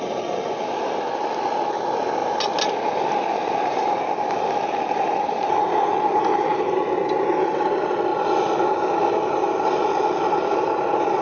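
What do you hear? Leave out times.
Small backyard metal-melting furnace's burner running with a steady rushing noise.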